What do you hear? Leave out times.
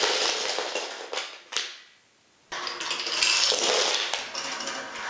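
Wooden toy trains rattling as their wheels roll down wooden track, in two runs.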